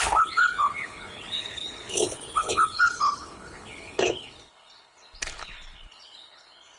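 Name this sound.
bricks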